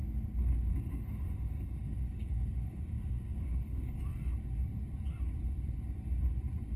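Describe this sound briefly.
Steady low rumble of engine and airflow noise inside the cabin of a Boeing 777-200 on approach to landing, with a few faint steady tones above it.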